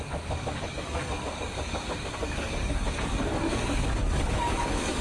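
2 ft gauge 0-4-2T steam locomotive hauling a coach and drawing closer. A rapid, even beat at first gives way to a low rumble from the wheels and track that grows louder, with a few sharp clicks as it nears.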